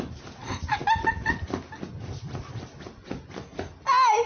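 A dog pawing and scratching rapidly at a fabric cushion, with a short whine about a second in and a louder high, wavering whine near the end.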